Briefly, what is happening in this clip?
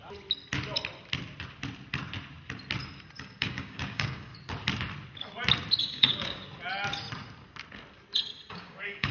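A basketball dribbled on a hardwood gym floor, bouncing again and again in short sharp thumps, with voices in the background.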